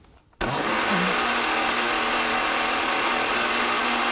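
Countertop blender switched on about half a second in and running steadily, pureeing strawberries with sugar and water.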